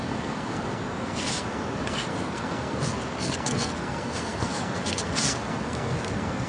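Short airy swishes of sticks being twirled through the air. A handful of them come irregularly from about one and a half seconds in, over a steady low background noise.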